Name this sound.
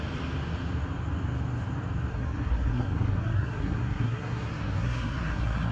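vehicle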